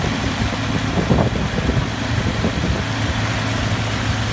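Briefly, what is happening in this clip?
Off-road 4x4 engine running steadily in a muddy field.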